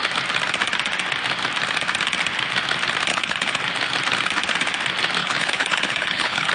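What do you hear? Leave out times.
Long train of HO scale model coal cars rolling past, their wheels clicking and rattling on the track in a dense, steady clatter.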